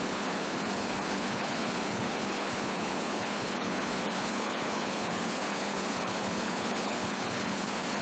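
Steady airflow noise from a laminar flow hood's running blower, with faint scattered ticks from small vials being handled.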